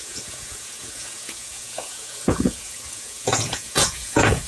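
Shrimp and mixed vegetables sizzling in oil in a stainless steel frying pan, a steady hiss. A little under two and a half seconds in, a metal spoon starts stirring, scraping and knocking against the pan about six times, the loudest strokes near the end.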